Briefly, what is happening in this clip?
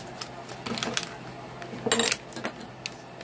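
Scissors snipping open foil packets of au gratin cheese sauce mix: scattered, irregular sharp snips and clicks.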